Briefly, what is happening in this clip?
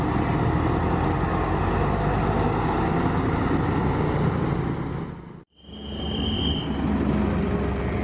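Diesel truck engines running slowly under load on a steep climb, with road traffic noise.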